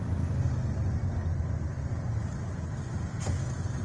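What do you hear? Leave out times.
A vehicle's engine running steadily with road noise, heard from inside the cab, in slow traffic.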